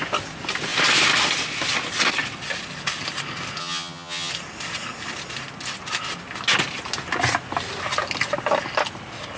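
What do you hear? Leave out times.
Close-miked eating sounds: a person chewing and swallowing a mouthful of Quarter Pounder, with scattered wet mouth clicks and occasional rustles.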